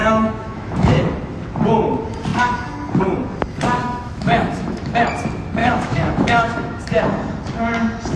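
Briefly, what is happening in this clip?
A voice calling out in a large, echoing hall over repeated thuds of dancers' feet on a wooden dance floor.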